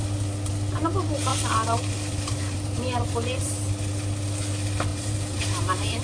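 Sliced potatoes sizzling as they pan-fry in a nonstick frying pan, while a plastic slotted spatula scrapes and turns them in short strokes. One sharp knock near the end.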